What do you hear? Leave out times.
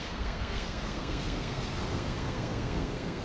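Jet airliner passing low overhead on final approach.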